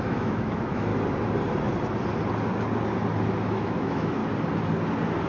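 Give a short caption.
Steady city street traffic noise with a low, steady hum underneath.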